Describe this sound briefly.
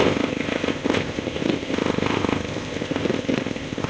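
Off-road motorcycle engine running as the bike rides a rough dirt trail, heard from a helmet camera, the revs rising and falling with the throttle.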